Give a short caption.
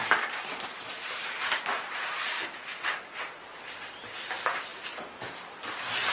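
Paper being handled, folded and torn by hand into small strips: a run of soft, uneven rustles and tearing noises.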